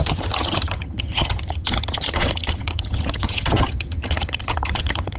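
Wrapper of a trading card pack being torn open by hand, with dense crinkling and crackling that thins out near the end. A soft low thump about three and a half seconds in.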